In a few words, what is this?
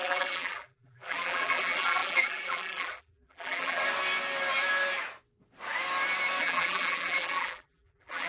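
chainsaw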